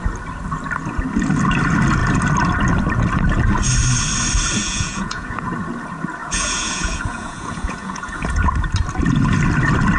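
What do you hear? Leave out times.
Scuba diver breathing through a regulator.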